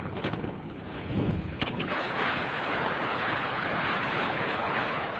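Wind rushing and buffeting the microphone on a moving motorcycle, with the engine running faintly underneath. The sound cuts out abruptly near the end.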